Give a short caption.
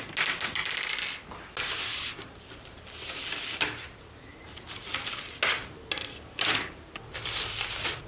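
Toy remote-controlled car's small electric motor whirring in short bursts, among clicks and knocks on a tabletop.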